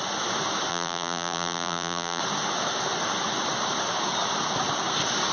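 Steady rush of running water, even and without a clear rhythm.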